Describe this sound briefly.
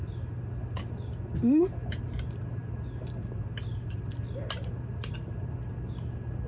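Insects trilling steadily on one high pitch, with a few light clicks of a metal spoon against a ceramic bowl.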